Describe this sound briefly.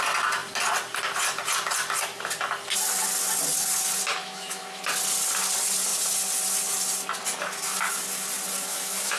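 Hand plane shaving the handle of a wooden spoon in many quick repeated strokes, each a short scraping swish as a shaving comes off the wood.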